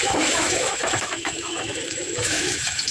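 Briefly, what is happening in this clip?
Chicken pakoras deep-frying in hot oil in an aluminium kadai: a steady sizzling and bubbling.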